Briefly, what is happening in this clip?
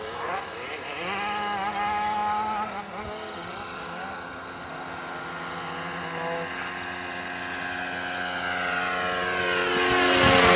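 HP VT21 four-stroke glow engine, with a rotary valve in the head, running at full throttle in a radio-control model plane on two low passes.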